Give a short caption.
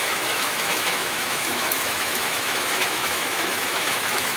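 Drizzle falling into a muddy puddle: a steady, even patter of rain with many small drop ticks.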